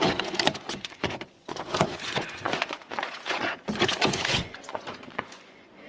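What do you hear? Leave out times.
Plastic food packaging (clear clamshells, trays and bags) crackling and clattering as it is rummaged through and lifted out of a plastic wheelie bin.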